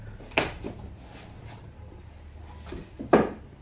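Books being handled and set onto a shelf: a few short knocks and light scrapes, the loudest a little after three seconds in.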